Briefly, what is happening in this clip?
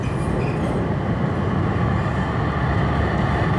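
City trams running on street track. One tram builds up and passes close by, a rumble with a high whine from the wheels and running gear.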